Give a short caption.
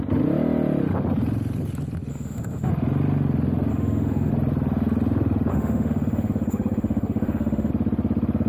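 GPX Moto FSE300R dirt bike engine running steadily under the rider, its pitch swinging up and down with the throttle a few times.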